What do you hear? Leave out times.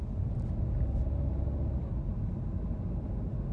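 A car driving.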